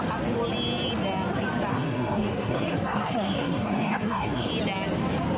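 A woman talking inside a car cabin, over a steady low hum from the vehicle.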